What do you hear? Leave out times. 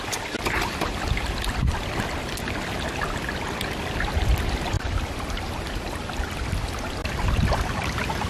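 Stream water trickling steadily over rocks, with irregular light clicks and knocks from shredded green mango being worked in a wooden bowl.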